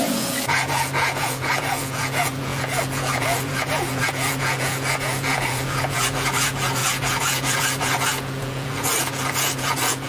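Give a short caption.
A plastic car tail-light cover being worked: rasping and rubbing against a motor-driven disc and hand tools. In the later part a motor hums steadily under quick, even rubbing strokes.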